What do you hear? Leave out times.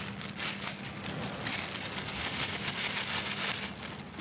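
A thin plastic bag being handled and crinkled.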